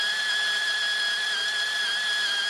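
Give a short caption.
Makita cordless portable bandsaw running under load, its blade slowly cutting through thick-walled stainless steel tube: a steady high whine. The fine-tooth thin-metal blade is going blunt and is not suited to stainless this thick, so the cut is slow.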